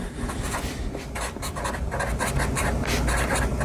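Sharpie felt-tip marker writing a phrase on a board: faint, quick scratchy strokes, a little louder from about halfway through.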